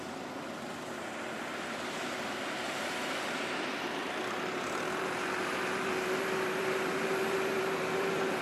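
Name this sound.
tractor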